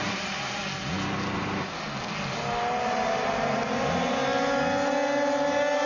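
Pack of racing minimotos (pocket bikes), their small two-stroke engines buzzing at high revs, several engine notes overlapping and shifting in pitch as the bikes pass. From about two and a half seconds in, one engine's note climbs steadily as it accelerates.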